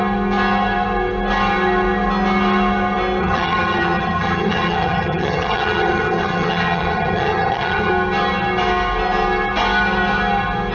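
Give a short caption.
Several large swinging bronze church bells ringing together in a full peal, their strikes overlapping over long ringing tones.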